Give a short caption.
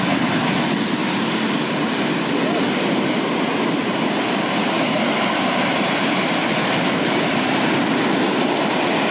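Large surf breaking and washing up the beach.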